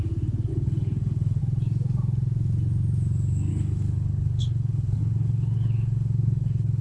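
Motor scooter engine running steadily close by, an even low putter of firing pulses, as the scooter rides up carrying two people.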